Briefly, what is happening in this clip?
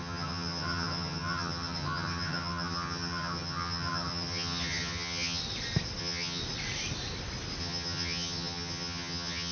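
Wild birdsong in woodland.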